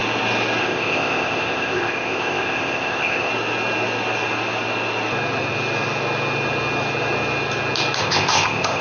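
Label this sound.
dough mixer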